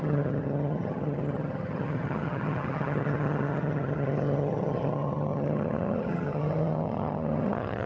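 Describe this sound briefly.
Yamaha MT-07 parallel-twin engine pulling away and accelerating up through the gears.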